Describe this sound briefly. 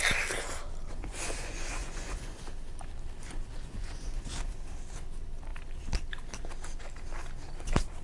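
Fresh watermelon being bitten and chewed fast, with wet, crunchy bites and chewing close to the microphone.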